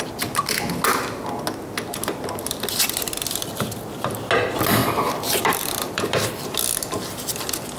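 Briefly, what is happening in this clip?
Hand ratchet clicking and metal tools clinking as the 14 mm wheel bearing bolts on a rear hub are turned out.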